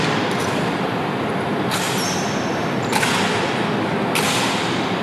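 Honor guard drill: three sharp impacts from boots and rifles, about a second and a quarter apart, each ringing out with a long echo in a large stone hall.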